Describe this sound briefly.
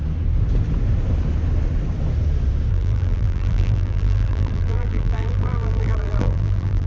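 Inside the cabin of a Tata Sumo driving a rough unpaved mountain road: a steady, loud, low engine and road rumble.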